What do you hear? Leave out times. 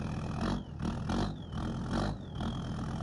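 Land Rover Discovery 2 Td5 2.5-litre five-cylinder turbodiesel idling steadily just after a cold start.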